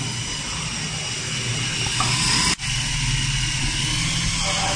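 Syma S107 toy helicopter's coaxial rotors and small electric motors whirring steadily in a hover. The sound cuts out for an instant about two and a half seconds in, then comes back a little louder, with a few more tones in it.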